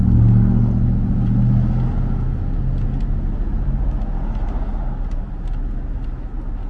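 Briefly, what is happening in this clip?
Road traffic: motor vehicles passing on a street.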